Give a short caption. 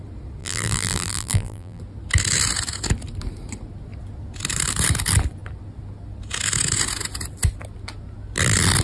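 Hook knife shaving curls of wood out of the bowl of a small carved wooden spoon.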